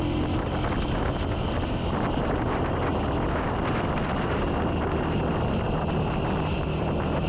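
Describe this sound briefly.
Motorcycle engine running steadily while riding, with wind noise on the microphone.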